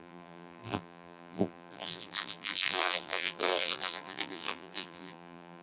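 Two light clicks, then a trading card pack's foil wrapper being torn open and crinkled in a dense crackle lasting about three seconds.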